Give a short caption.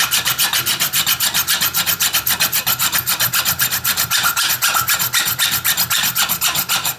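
Hand hacksaw with a fresh blade cutting into the brass body of an ABUS 45/50 padlock held in the hand.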